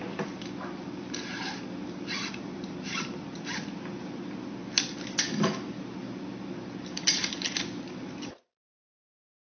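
Metal lamellar plates clicking against each other and paracord scraping as it is pulled through the plate holes, a scatter of short clicks and scrapes over a low steady hum. The sharpest clicks come about four and a half and seven seconds in. The sound cuts out completely a little before the end.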